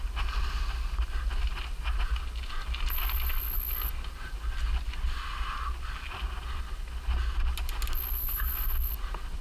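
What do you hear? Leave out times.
Mountain bike ridden over a forest trail.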